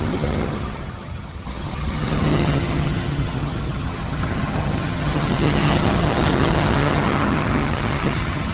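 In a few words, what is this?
sea waves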